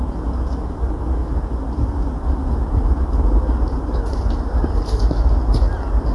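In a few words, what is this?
ambience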